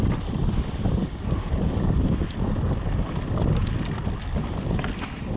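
Mountain bike rolling fast along a dirt forest trail: wind buffeting the microphone and tyre noise make a steady rumble, with scattered sharp clicks and rattles from the bike over bumps.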